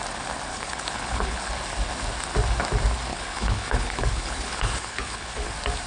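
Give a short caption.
Diced apples with sugar sizzling steadily in a nonstick wok. A wooden spoon stirs them, knocking and scraping against the pan now and then.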